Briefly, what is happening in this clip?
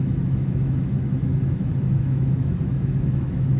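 Boeing 747-8 cabin noise with the GEnx engines at idle: a steady low drone with a constant hum, unchanging throughout.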